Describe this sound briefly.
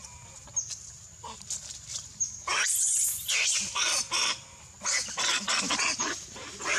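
Baby macaque screaming.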